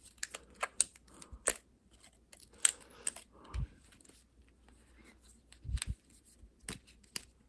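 A trading-card pack wrapper being picked at and torn open by hand: quiet, scattered crinkles, ticks and small tears, with a few sharper snaps about a half to one and a half seconds in and around five and a half and six and a half seconds in.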